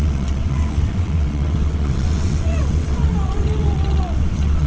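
Steady low rumble in the cabin of an Airbus A380 rolling on the ground before takeoff: the drone of its Rolls-Royce Trent 900 engines at low thrust mixed with wheel and airframe rumble.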